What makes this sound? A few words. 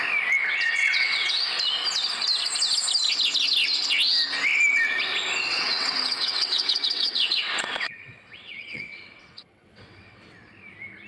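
birds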